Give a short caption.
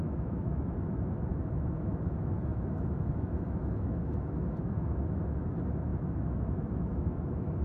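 Steady airliner cabin noise in flight: an even rush of jet engines and airflow over the fuselage.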